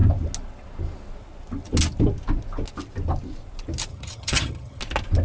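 A kitchen knife cracking and crunching through raw spiny lobster tail shell: irregular sharp cracks several times, with low knocks and rustling between them.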